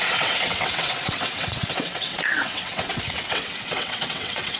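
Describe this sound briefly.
Hot oil sizzling in a kadai as food goes in, with the clicks and scrapes of a metal spatula stirring.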